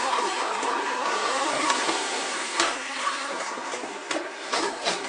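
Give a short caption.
Car assembly-line machinery: industrial robot arms and body-shop tooling running over a constant machine noise.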